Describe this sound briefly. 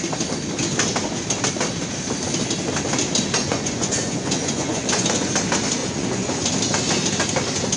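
A freight train's cars rolling steadily past: a continuous rumble of wheels on rail, with clickety-clack clicks over the rail joints.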